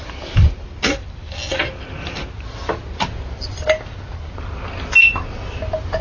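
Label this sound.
hand tools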